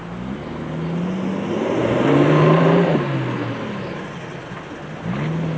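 Engine of a 4x4 off-road vehicle revving hard as it climbs a steep grassy slope. The revs rise to a peak about two and a half seconds in, drop off sharply just after three seconds, then rise again near the end.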